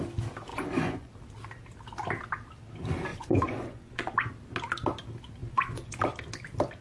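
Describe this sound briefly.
Melted soap-making oils and butters being poured and scraped out of a plastic tub into a plastic measuring pitcher with a silicone spatula: scattered drips, taps and clicks of plastic.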